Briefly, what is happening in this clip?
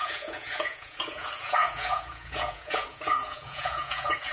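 Wooden spatula scraping and stirring minced chicken breast in a nonstick frying pan, over a steady sizzle of the meat frying in a little oil as it cooks down dry.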